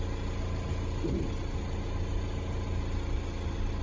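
Steady low engine rumble, with a soft thump about a second in.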